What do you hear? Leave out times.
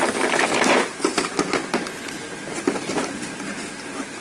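Fingers picking and tearing at a My Little Pony advent calendar's perforated cardboard door: irregular scrapes, small tears and knocks against the card.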